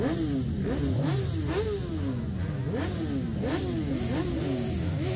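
Motorcycle engines revving in repeated throttle blips: the pitch jumps up and slides back down again and again, sometimes overlapping. Near the end one rev is held for a moment before falling away.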